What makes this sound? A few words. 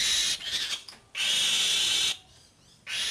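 bird of prey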